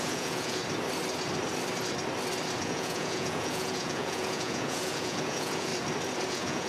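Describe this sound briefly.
Flexo folder gluer for corrugated boxes running, with board blanks feeding through its folding section: a loud, steady mechanical noise with a constant hum and rapid, irregular clicking and clattering.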